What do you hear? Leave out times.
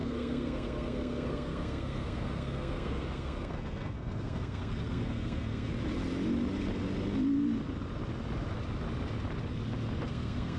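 KTM EXC enduro motorcycle's single-cylinder four-stroke engine revving up and down while riding.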